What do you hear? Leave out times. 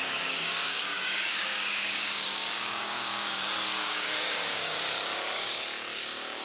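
Alcohol-fuelled, supercharged 496 cubic inch Arias Hemi V8 of a drag-racing snowmobile running hard on a drag run.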